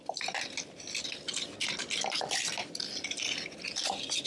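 Painted cardboard egg-carton cups being handled and threaded onto yarn over a plastic tray: irregular light rustling, scraping and small taps.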